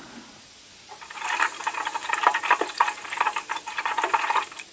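Hot linseed oil and beeswax foaming in a saucepan, sizzling with a dense crackle of popping bubbles that starts about a second in and stops shortly before the end.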